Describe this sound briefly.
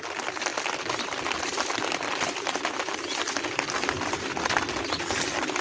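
Heavy rain falling steadily, a dense even hiss of countless drops.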